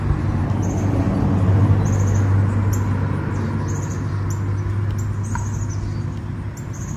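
Short, high chirps, roughly two a second, over a steady low hum.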